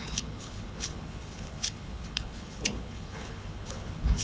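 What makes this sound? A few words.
hair combing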